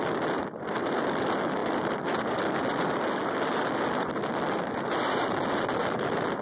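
Hurricane Irene's wind buffeting the microphone: a loud, steady rush of wind noise that dips briefly about half a second in and gusts hardest about four and a half seconds in.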